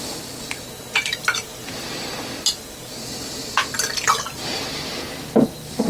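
White wine vinegar poured from a bottle onto a tablespoon and dripping into a glass jar, with small clinks of spoon and bottle against the glass, then two knocks near the end as the bottle is set down.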